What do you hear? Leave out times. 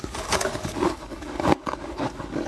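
Close-up crunching of shaved ice and freezer frost being bitten and chewed: dense, crackly crunches bite after bite.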